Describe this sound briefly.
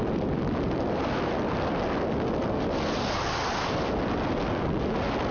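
Wind buffeting a helmet-mounted camera's microphone on a fast downhill mountain-bike run, mixed with the steady rumble of tyres and bike over gravel and rocky dirt trail.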